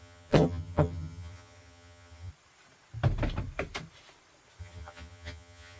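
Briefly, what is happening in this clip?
Irregular knocks, clatters and rattles of bamboo and wood being handled and fitted into place.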